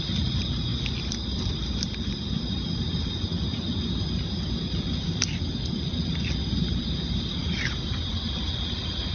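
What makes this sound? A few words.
insect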